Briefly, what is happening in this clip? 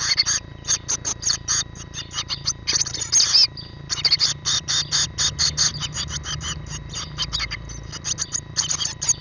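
Blue tit nestlings close to fledging, begging from inside the nest box: rapid, high-pitched chirps in bouts.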